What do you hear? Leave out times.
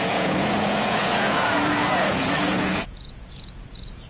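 Loud, dense noise of demolition-derby car engines.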